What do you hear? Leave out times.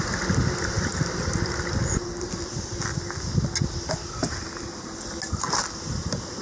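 Coconut husk fibres torn off by hand with sharp tearing strokes.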